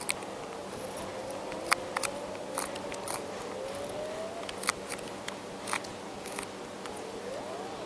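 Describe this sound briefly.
Condor Bushcraft Basic 4-inch knife carving notches into a peeled stick.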